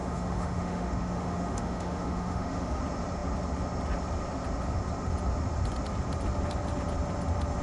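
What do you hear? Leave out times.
Steady cabin drone of a jet airliner taxiing with its engines at idle.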